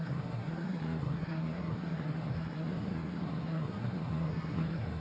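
A steady low hum under an even hiss, with no distinct events.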